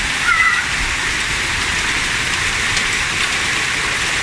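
Hail mixed with rain pelting lawn, pavement and leaves: a steady, dense hiss with scattered sharper ticks of individual hailstones.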